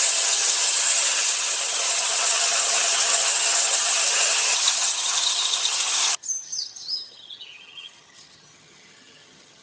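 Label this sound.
belt sander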